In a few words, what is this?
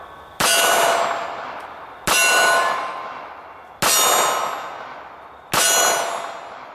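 pistol and steel target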